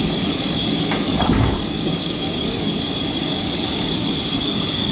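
A sawmill's log saw running idle: a steady hiss with a thin, steady high whine, and one brief low knock about a second in.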